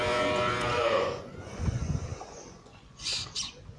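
A cow mooing once, a long call of about a second and a half that drops in pitch as it ends. Near the end come two short hissing sounds.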